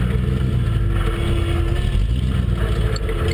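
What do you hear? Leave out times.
Off-road rock buggy's engine running at low, fairly steady revs as it crawls over a rocky trail.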